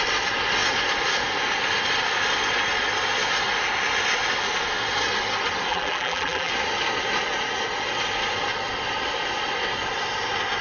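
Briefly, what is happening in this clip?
A machine running steadily.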